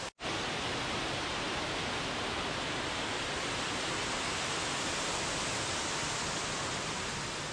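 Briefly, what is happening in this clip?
Mountain stream rushing over rocks, a steady full sound of running water.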